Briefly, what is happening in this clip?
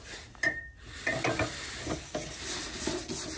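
Handling knocks and rubbing.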